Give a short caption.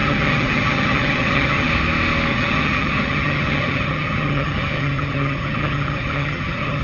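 ATV engine running steadily under way, its pitch drifting gently as the rider holds speed.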